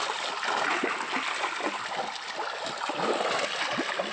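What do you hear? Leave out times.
Water churning and splashing as large fish crowded into a drawn seine net thrash in shallow pond water.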